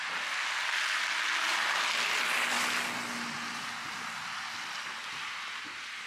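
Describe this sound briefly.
Vehicles passing on a wet, snowy street.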